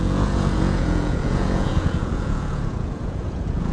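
Motorcycle engine idling steadily, with a low rumble under it.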